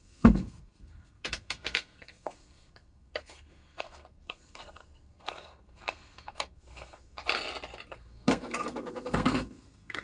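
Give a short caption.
Clicks, knocks and metal clinks of an angle grinder being handled while its flap disc and locking nut are taken off and another disc is fitted.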